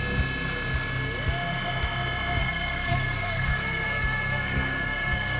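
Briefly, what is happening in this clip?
ProtoTrak DPM3 CNC mill engraving letters into metal bar stock: the spindle and cutter give a steady high whine, over a low rhythmic chatter with regular ticks.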